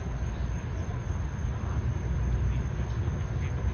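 Insects chirping: a steady, evenly pulsed high-pitched trill, over a constant low rumble.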